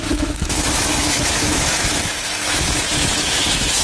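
Beef roulade bundles sizzling in hot olive oil in a frying pan, bottom side down for searing. The sizzle comes in less than a second in and grows louder near the end.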